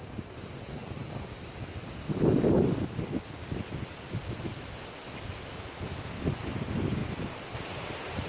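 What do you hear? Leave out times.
Outdoor meadow ambience: a breeze through the grass and leaves as a steady soft hiss.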